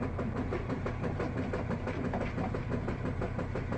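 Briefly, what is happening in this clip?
Top-loading washing machine agitating a load in soapy water: a steady motor hum under a rhythmic churning and sloshing.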